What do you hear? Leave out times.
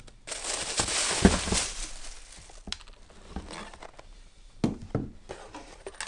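Packaging being handled: tissue paper and a plastic mailer bag rustling and crinkling.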